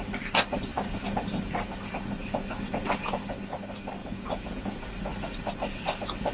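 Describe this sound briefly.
Close-miked eating sounds: chewing and mouth smacking, with fingers working rice and chicken on a plate, a constant stream of small irregular clicks and two sharper clicks, over a faint steady hum.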